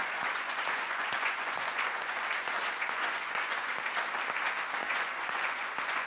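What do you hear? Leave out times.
Audience applauding.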